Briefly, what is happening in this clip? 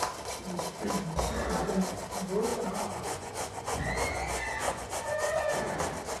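Bottle gourd being grated on a metal box grater.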